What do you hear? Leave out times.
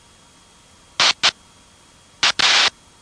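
Bursts of static hiss on an aircraft headset audio feed, cutting in and out more than a dozen times with dead silence between, as the squelch opens and shuts.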